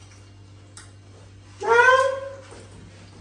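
A single high, drawn-out, meow-like cry lasting under a second, about halfway through, rising and then falling in pitch.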